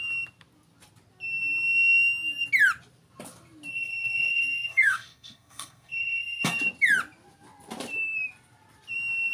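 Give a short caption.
Caged cipoh (common iora) singing.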